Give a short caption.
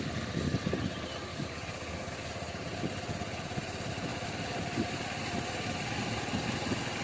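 Motorcycle engine running steadily as the bike is ridden slowly along a rough dirt track, heard from the rider's seat.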